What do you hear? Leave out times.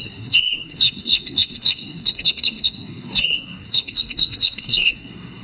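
Rapid, high-pitched peeping of hawk nestlings begging while the adult feeds them at the nest, in quick runs that stop and start throughout.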